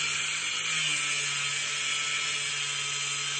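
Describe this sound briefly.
Angle grinder with a metal cutoff wheel cutting steel.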